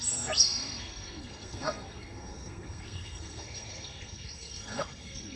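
Canada geese giving short honks, three of them spread across a few seconds, with thin high peeps between.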